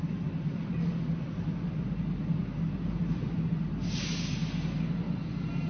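Alstom NS-93 rubber-tyred metro train at the platform with a steady low hum, a sharp hiss of released compressed air about four seconds in, and a whine of several tones from its traction equipment starting near the end.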